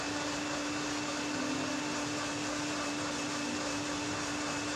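Electric countertop blender running steadily at one speed, its motor holding a constant pitch as it mixes a thick smoothie.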